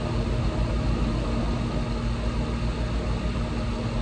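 A steady, unchanging machine hum with one constant low tone over a low rumble and a light hiss.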